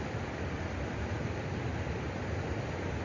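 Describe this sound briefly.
Steady rush of water pouring over a small river weir, an even noise with no breaks.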